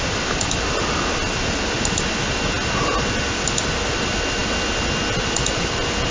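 Computer mouse clicking four times, each click a quick pair of ticks, over a steady hiss.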